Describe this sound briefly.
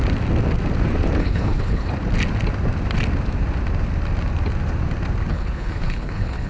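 Wind and road noise from a Vespa GTS scooter slowing in traffic.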